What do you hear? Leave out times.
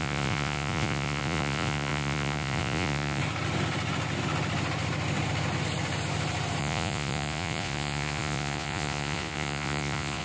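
Large band sawmill running steadily as it saws a teak log into slabs, a constant low mechanical hum with noise of the blade over it.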